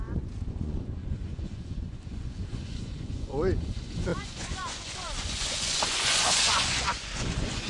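Wind buffeting the microphone: a steady low rumble, with a louder hissing gust about five and a half seconds in.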